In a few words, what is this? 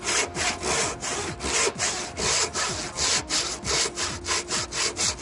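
hand saw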